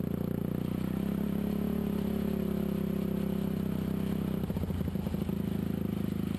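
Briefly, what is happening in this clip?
Dirt bike engine running steadily as the bike rides over gravel, with scraping and rattling from the ride.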